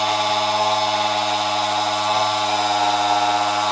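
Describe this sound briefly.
A cordless drill drives screws in a series of short bursts.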